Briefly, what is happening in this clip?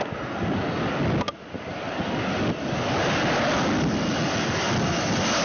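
Panavia Tornado jet on landing approach with its wheels down.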